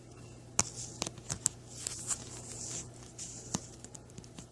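Close handling noise: light rustling with a few sharp clicks and taps, as the doll and the recording device are moved about near the microphone.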